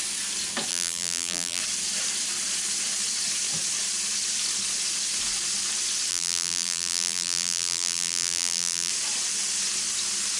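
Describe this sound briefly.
Half-pound ground beef patty frying in lard on a stovetop griddle pan: a steady sizzle.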